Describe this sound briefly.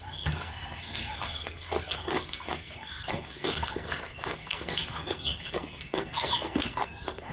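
Eating by hand from steel plates: small clicks of fingers and rice against the plates, with chewing.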